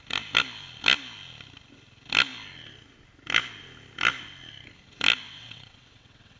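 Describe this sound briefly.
Quad's engine running at low revs.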